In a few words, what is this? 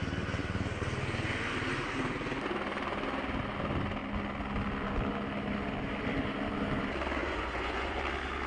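fire; helicopter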